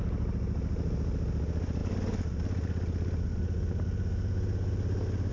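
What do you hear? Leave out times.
Honda Africa Twin motorcycle engine running steadily under way, its note rising and falling a little with the throttle, along with the noise of riding a gravel road.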